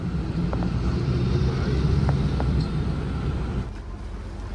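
Motor vehicle engine running amid road traffic, louder through the middle and dropping away about four seconds in.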